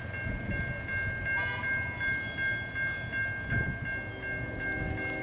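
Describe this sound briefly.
Railroad grade-crossing warning bell ringing steadily as a single high, piercing tone, over the low rumble of an approaching freight train.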